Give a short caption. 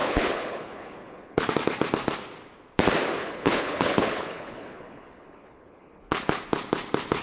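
Funke Swoboda compound firework cake firing in volleys.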